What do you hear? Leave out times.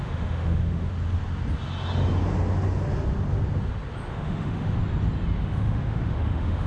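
Street traffic along a city avenue.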